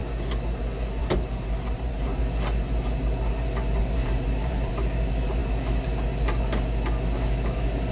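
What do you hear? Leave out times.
Steady low machinery hum, with a handful of light, sharp metallic clicks from a screwdriver tightening the clamp that holds a thermostatic expansion valve's sensing bulb to the suction line.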